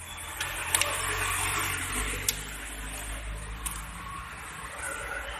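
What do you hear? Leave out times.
Workshop sounds around a car's engine bay.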